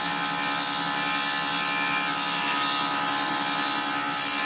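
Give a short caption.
Pégas 21-inch precision scroll saw running steadily, its reciprocating blade cutting two stacked pieces of 3/8-inch wood as they are fed slowly around a curved line.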